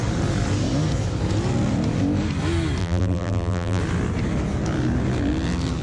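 Motocross bike engine revving up and down over and over as the throttle is worked.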